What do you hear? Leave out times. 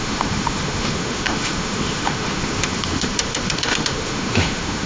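Night insects, crickets among them, buzzing steadily and high.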